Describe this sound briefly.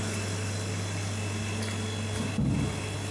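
OSIRIS AO1 portable mortuary refrigeration unit running, its compressor giving a steady low hum. A few scattered knocks break in.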